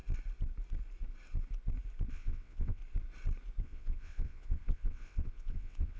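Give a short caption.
A runner's footfalls jolting a body-worn action camera in a fast, steady rhythmic thumping, stride after stride, with a low rumble on the microphone.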